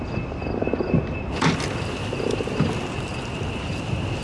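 Steady high trill of insects with faint repeated chirps, and a single sharp knock about a second in, with soft rustling before and after it.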